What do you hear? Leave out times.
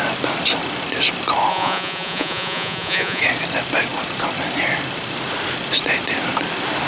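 A man whispering quietly close to the microphone, with a few faint clicks.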